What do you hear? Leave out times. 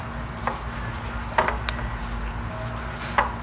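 Gloved hand rubbing oil into flour in a glass bowl, with about six sharp, irregularly spaced knocks of the hand against the glass. A low steady hum runs underneath.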